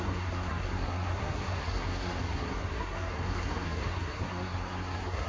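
Diesel commuter-rail locomotives running with a steady low drone as a train rolls past below, mixed with the rush of highway traffic.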